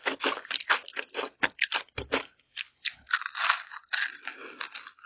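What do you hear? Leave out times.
Close-miked crunching and chewing of a crisp deep-fried perilla seed-stalk fritter, bite after bite, with several louder spells of crunching between quieter chewing.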